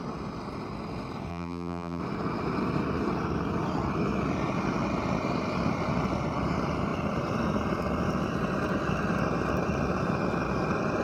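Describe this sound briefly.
Hand-held LPG gas burner (blowtorch) running with a steady flame noise as it singes the hair off a beef trotter, the level shifting a few times.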